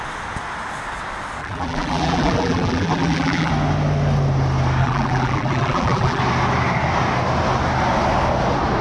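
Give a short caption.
Highway traffic passing below a footbridge.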